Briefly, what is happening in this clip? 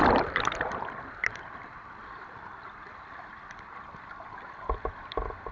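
Water splashing and bubbling, heard through a camera held underwater.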